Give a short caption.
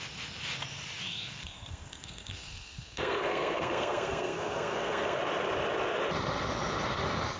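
A plastic bag rustles and charcoal briquettes clatter into a small stainless steel grill.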